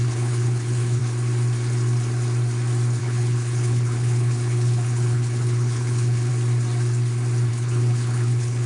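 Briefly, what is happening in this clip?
Speed Queen top-loading washing machine running with a steady motor hum.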